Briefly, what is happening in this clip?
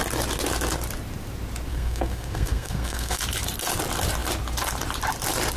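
Foil wrappers of 2023 Topps baseball card packs being torn open and crinkled by hand, in irregular bursts of crackling.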